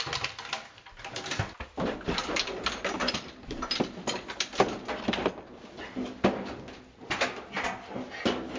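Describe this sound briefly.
Rummaging through household things: a busy run of knocks, bangs and clattering as objects are moved and pulled about.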